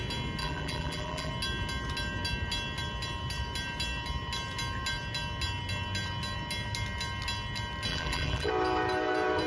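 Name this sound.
train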